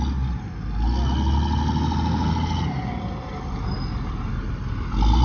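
Motor grader's diesel engine running under load as it grades a wet mix macadam road base: a steady low drone with a higher whine that comes and goes, louder about four and a half seconds in.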